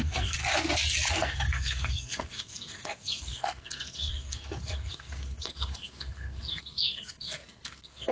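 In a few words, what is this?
lettuce leaves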